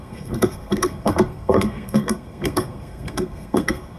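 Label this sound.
tool handling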